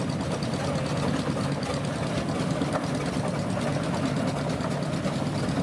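Steam traction engine and showman's engine running steadily as they drive slowly past.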